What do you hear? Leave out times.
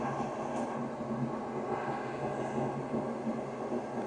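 A steady mechanical drone with a low hum, with a few faint small clicks.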